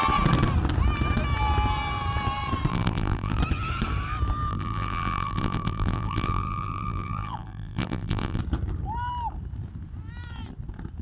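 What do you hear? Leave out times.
A fireworks display.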